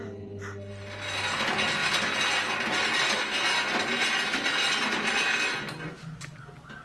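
Old black treadle sewing machine running at stitching speed: a fast, dense clatter of needle and gears that lasts about four seconds, then winds down to a stop with a few light clicks.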